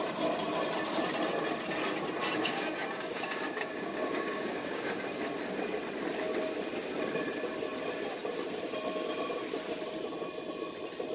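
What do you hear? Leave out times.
Climax No. 9 geared steam locomotive rolling slowly past, its wheels squealing on the rails in a steady high squeal that slowly rises in pitch, over a hiss of steam.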